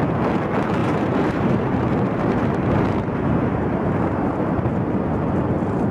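Distant rumble of a row of apartment blocks being brought down by explosive demolition: a steady roar with no single blast standing out, its hiss easing slightly about three seconds in.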